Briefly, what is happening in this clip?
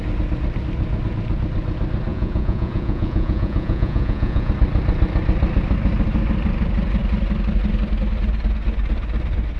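Diesel engines of heavy trucks in a slow-moving queue, running as they crawl past close by with a steady low rumble.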